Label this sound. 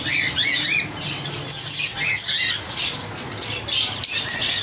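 lovebird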